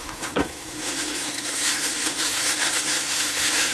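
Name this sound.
packaging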